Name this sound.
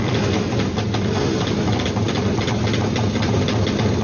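motorcycle engine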